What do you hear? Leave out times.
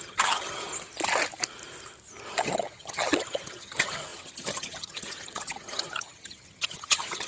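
Water sloshing and splashing close by in irregular bursts.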